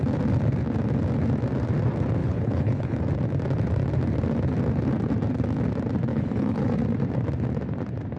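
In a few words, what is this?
fireworks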